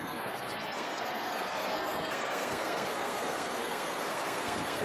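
Ocean surf washing up the beach: a steady rush of shallow breaking waves.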